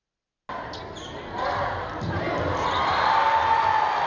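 Volleyball play in a gym, cutting in suddenly: a sharp hit of the ball on the court and sneaker squeaks about a second in, then crowd noise swelling into cheering.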